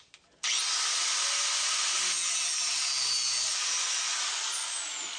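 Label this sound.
angle grinder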